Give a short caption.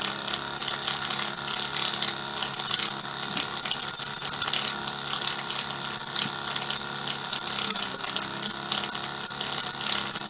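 Small homemade single-cylinder vertical model steam engine (5/16-inch bore and stroke, D-valve) running steadily on steam from its vertical boiler: light, fast mechanical ticking over a steady high-pitched hiss.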